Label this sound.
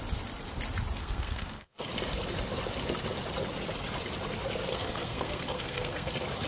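pouring water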